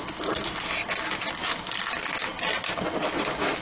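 Thin clear plastic bag crinkling and crackling in irregular runs as hands slide a small plastic action figure into it, with a sharp tap at the very start.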